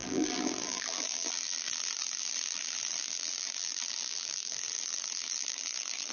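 Kohler commercial toilet flushed by its chrome flushometer valve: a loud, steady rush of water under line pressure that lasts about five seconds, then tails off as the valve shuts.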